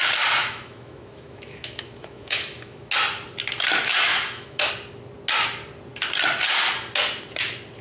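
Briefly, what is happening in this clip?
Function check of a reassembled LWRCI SMG-45 .45 ACP delayed-blowback pistol.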